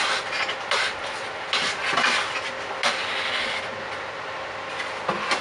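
Marine plywood board being handled on a wooden table-saw top: scraping and a series of irregular knocks as it is slid against the rip fence, lifted and set down, the loudest knock about two and a half seconds in. The saw is not running.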